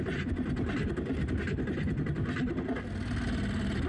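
Beatboxing through a stage PA: a deep, continuous bass buzz under sharp snare-like hits in a steady beat.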